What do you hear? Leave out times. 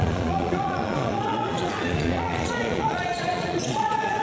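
A basketball dribbled and bouncing on a hardwood court, with repeated short strikes, heard in a large gym over a steady wash of indistinct voices.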